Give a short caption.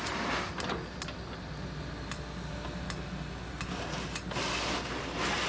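A steady engine-like rumble.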